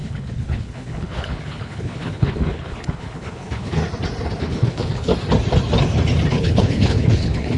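Narrow-gauge steam train passing close by, growing louder as it nears. From about halfway through, the wheels of the locomotive and coaches clack over the rail joints above a low rumble.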